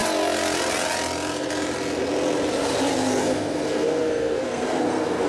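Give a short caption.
MotoGP racing motorcycle engines running and revving, their pitch rising and falling.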